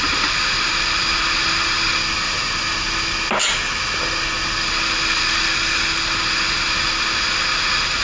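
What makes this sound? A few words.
room noise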